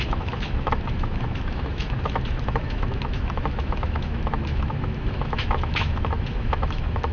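A smooth collie walking in a biothane assistance harness: many quick, irregular clicks and clinks from the harness's metal fittings and footsteps, over a steady low rumble of handling noise.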